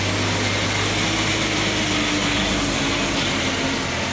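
A loaded sugarcane truck's engine running steadily as it drives past and away, with a low hum and tyre noise on the road; the engine note falls slightly partway through.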